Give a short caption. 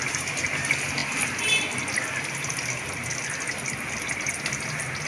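A steady low hiss with faint liquid drips as half a lemon is squeezed by hand over hot chicken gravy in an open aluminium pressure cooker.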